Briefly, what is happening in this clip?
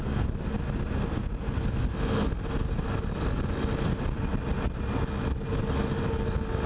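Yamaha XTZ 250 Ténéré single-cylinder engine running at a steady highway cruise, its note holding one pitch, over heavy wind rumble on the microphone.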